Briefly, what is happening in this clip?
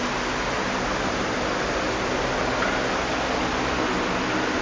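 LK120 screw oil press running steadily: an even mechanical noise with a constant hum underneath.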